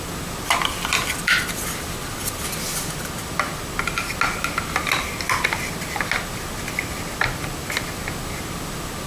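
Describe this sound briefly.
Large plastic Mega Bloks First Builders blocks being handled and pressed onto a block-built model.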